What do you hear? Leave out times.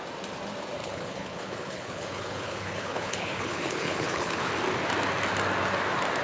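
Lionel Santa Fe model freight train running on its track loop.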